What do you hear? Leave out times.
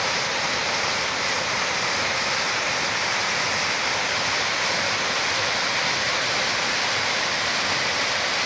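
Waterfall pouring into a rock pool.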